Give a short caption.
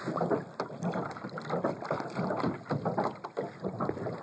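Lake water splashing and sloshing against a plastic kayak hull as the pedal-driven kayak moves.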